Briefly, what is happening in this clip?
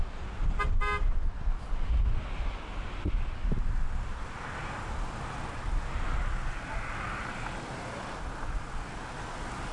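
Wind buffeting the microphone.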